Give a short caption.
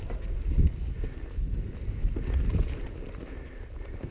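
Mountain bike riding fast over rocky singletrack: the tyres rumble over rock and dirt.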